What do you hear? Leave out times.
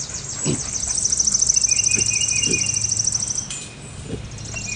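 Outdoor chorus of calling insects.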